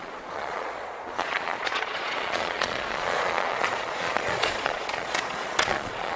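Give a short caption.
Ice skate blades scraping and carving across the rink surface, swelling and fading, with sharp clacks of pucks hitting the goalie's gear, stick or net.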